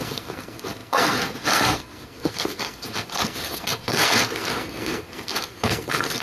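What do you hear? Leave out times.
A rubber wheelbarrow tyre being handled and worked off its rim on flattened cardboard: irregular rubbing, scuffing and cardboard crinkling.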